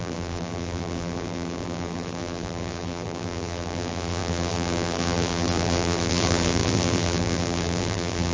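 Sea waves surging and breaking over rocky-shore boulders, a steady wash of surf that swells to its loudest about two-thirds of the way through as a wave breaks, then eases back.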